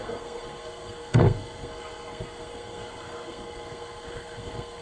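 A single sharp knock about one and a half seconds in, over a steady faint electrical hum with a few whining tones.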